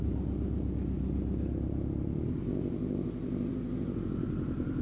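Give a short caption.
Rebuilt turbocharged Subaru EJ257 flat-four engine running at low revs as the Forester pulls away slowly. The revs dip briefly.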